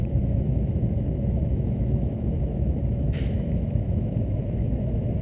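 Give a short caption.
A steady low rumble of outdoor urban background, like motor traffic.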